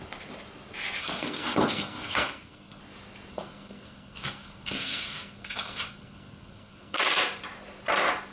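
Handling noises as a metal mounting plate and a plastic alarm unit and sensor are moved about on a table among polystyrene packing: two sharp knocks about one and a half seconds in, then short scrapes and rubs that come and go.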